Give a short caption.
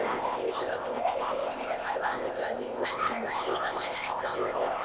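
Several people talking loudly over one another in unbroken, overlapping chatter, in a language the recogniser could not write down.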